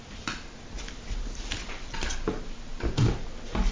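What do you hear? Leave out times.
Trading cards being handled: irregular light clicks and scratchy slides as cards are flipped through, squared up and set down in stacks on a table.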